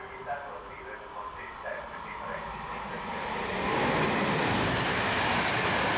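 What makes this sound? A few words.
train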